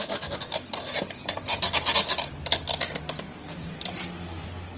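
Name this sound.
hand tool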